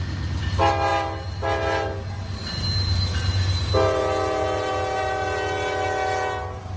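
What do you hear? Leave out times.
Train horn sounding two short blasts.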